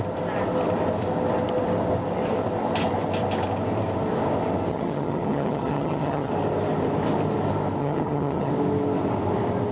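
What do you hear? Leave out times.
Tram running, heard from inside the car: a steady rumble of wheels on rails with an electric motor whine that slowly falls in pitch, and a few light clicks.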